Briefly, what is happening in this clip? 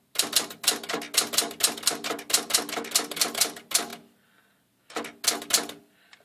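Singer Professional manual typewriter, a rebadged Smith Corona Classic 10, being typed on: type bars striking in short groups of keystrokes.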